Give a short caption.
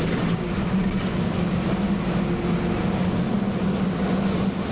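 Scania K280UB bus's 9.3-litre five-cylinder DC9 diesel running under way, heard from inside the cabin, its note slowly rising and falling as the bus drives.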